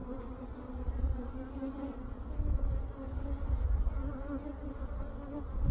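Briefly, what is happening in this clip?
Honeybees buzzing at an open hive, a steady hum.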